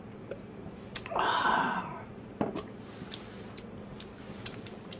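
Drinking cola from a glass, then a loud breathy exhale of just under a second about a second in, followed by sharp clicks as the glass is set down on the table. Faint clicks and taps from handling sound through the rest.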